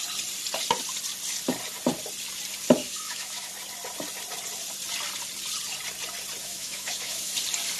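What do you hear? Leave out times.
Kitchen tap running into a metal sink, with knocks and clinks of dishes being handled.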